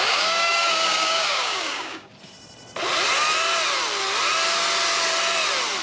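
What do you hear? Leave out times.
Greenworks Pro 60V cordless electric chainsaw running.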